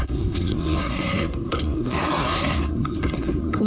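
Nylon harness straps of a Doona infant car seat rustling and scraping against the seat's fabric and frame as they are pulled through by hand, in uneven spells, with a sharp tick nearly two seconds in.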